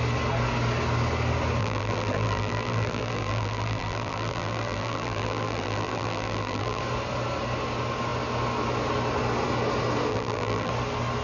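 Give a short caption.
Counter-rotating brush (CRB) floor machine running steadily, its cylindrical brushes scrubbing a greasy terrazzo kitchen floor.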